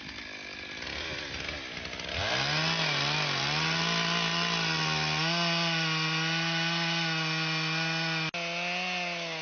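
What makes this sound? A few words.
chainsaw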